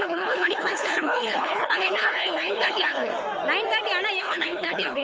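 Speech only: a woman talking, with other voices chattering over and around her.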